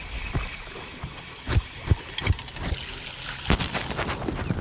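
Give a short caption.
Birds chirping over a low steady hum while a spinning reel is worked.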